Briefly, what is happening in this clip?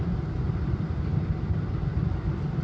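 Cabin noise of a Boeing 747-400 on final approach: a steady low rumble of engines and rushing air.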